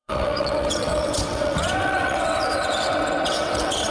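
Live basketball game sound in an indoor arena: a ball dribbled on the hardwood court over steady hall and crowd noise, with short high squeaks and a held voice-like tone in the middle. It starts after a brief silence at the very beginning.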